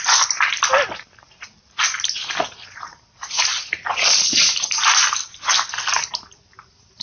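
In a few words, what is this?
dry leaves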